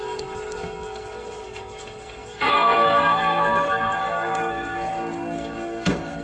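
Mechanical chiming clock ticking while its gong rods ring out: earlier notes fade, then a single loud hammer strike about two and a half seconds in rings on with many tones and slowly dies away. A sharp wooden knock near the end, as the clock cabinet's door is handled.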